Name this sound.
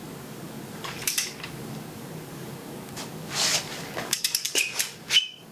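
ratchet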